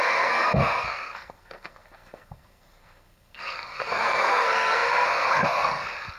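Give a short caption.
Battery-powered cordless electric chainsaw cutting through a thin spruce pole in two short runs, the motor stopping dead between cuts with no idle.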